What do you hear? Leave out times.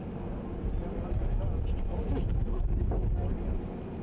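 Steady low rumble of wind on an outdoor microphone, with faint voices murmuring underneath.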